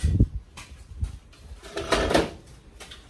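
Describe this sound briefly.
Rummaging through workshop drawers and tools in search of a hand saw.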